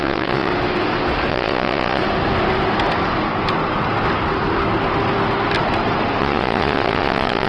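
Bus engine and road noise heard from aboard the moving bus: a loud, steady rushing with an engine hum underneath, and a couple of faint clicks.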